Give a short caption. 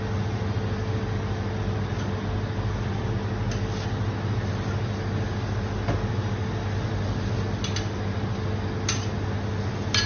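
Steady low hum of a rolled-ice-cream cold plate's refrigeration unit.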